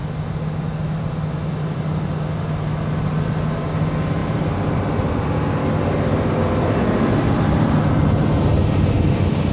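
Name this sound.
engine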